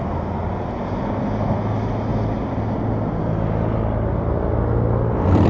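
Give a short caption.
Semi trucks on a highway: a steady low diesel hum.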